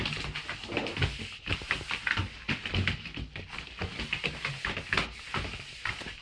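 Two Welsh springer spaniel puppies growling and scuffling as they play-fight with a broom, with short irregular grunts and quick scrabbles and knocks of paws and broom against the wooden floor.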